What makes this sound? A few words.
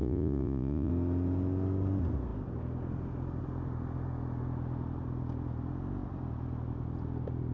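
motorcycle engine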